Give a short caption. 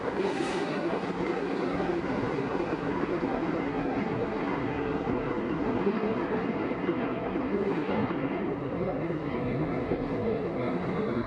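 R68/R68A subway trains running through an underground station: a loud, steady rumble and clatter of wheels on rails.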